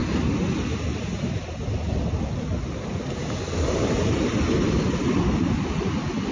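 Wind buffeting the phone's microphone over the steady wash of surf, a continuous low rumbling noise that swells a little partway through.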